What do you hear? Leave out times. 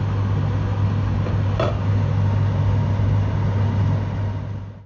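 Steady low machine hum, like a kitchen appliance or fan running.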